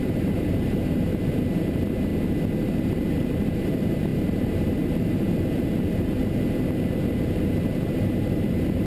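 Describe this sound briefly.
Bell 407 helicopter in cruise flight, heard from inside the cockpit: a loud, steady drone of its rotor and single turboshaft engine, with a thin, steady high whine over it.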